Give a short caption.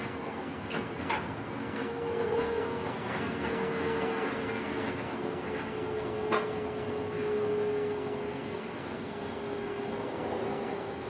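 Inside the cab of a DB class 425 electric multiple unit on the move: rail rumble under a steady electric traction whine whose pitch falls slowly, a sign that the train is slowing.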